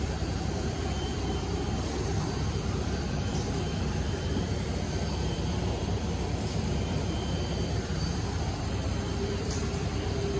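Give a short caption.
Steady running noise of an S8CNC SK12V9 CNC router and its dust extraction at work, a continuous rush with a faint tone that comes and goes.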